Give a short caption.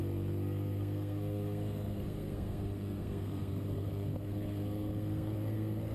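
Motorcycle engine running under load on an uphill ride, its note rising and falling with the throttle.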